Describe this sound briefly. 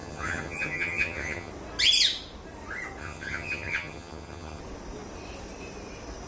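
Caged cockatiels chirping and calling.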